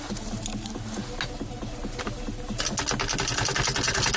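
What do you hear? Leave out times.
A bearing being pressed onto the motor armature shaft of a Hilti TE 500-AVR breaker in a workshop press.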